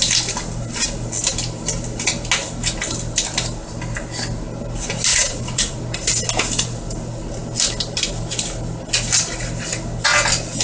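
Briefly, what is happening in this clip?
Kitchen utensils and dishes clinking and scraping at irregular intervals.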